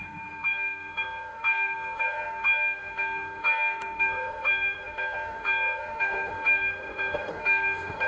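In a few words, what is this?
level crossing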